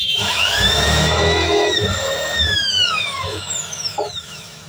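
Corded electric drill, mounted in a homemade wooden drill jig, switched on: its motor whines up to full speed almost at once, runs steadily for about two seconds, then is released and spins down with a falling whine.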